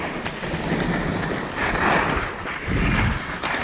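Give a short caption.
Alpine skis scraping and chattering through chopped-up, tracked snow on a downhill run, the hiss swelling and easing with each turn, with wind buffeting the microphone.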